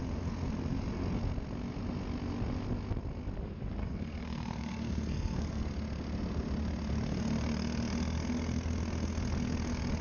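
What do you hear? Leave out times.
Briggs & Stratton LO206 four-stroke single-cylinder kart engine running hard at racing speed.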